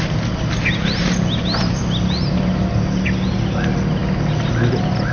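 Small wild birds chirping: many short rising chirps, repeated irregularly, over a steady low hum.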